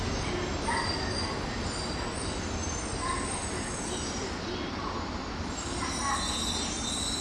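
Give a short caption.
Shinkansen train running slowly along a station platform: a steady rumble of wheels on rail.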